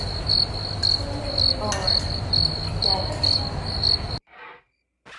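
Cricket-like chirping: a high-pitched chirp repeating about twice a second over a low background rumble, cutting off abruptly about four and a half seconds in.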